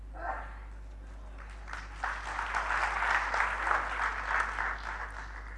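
Lecture audience applauding: a faint start, swelling into full clapping about two seconds in, then dying away near the end.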